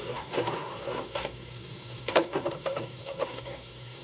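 Burger patties sizzling on a wire grate over a charcoal fire, with the charcoal crackling as flames flare up under the meat. A few sharp clicks and knocks are scattered through it.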